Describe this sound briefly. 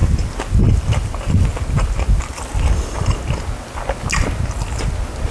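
A person chewing mouthfuls of crispy pork dinakdakan with rice: steady chewing with sharp crunchy clicks scattered through it.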